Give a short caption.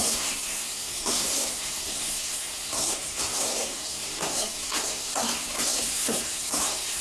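Chicken Manchurian balls sizzling in their sauce in a metal kadai.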